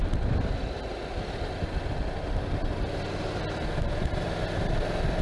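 Motorcycle engine running under way, with wind buffeting the microphone as a low, uneven rumble; the engine pitch rises slightly about two-thirds of the way through.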